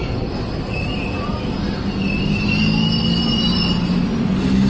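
Tokyo Metro 6000 series electric commuter train at the platform, its wheels squealing on the rails in short high tones over a steady rumble. A low steady hum comes in about two seconds in.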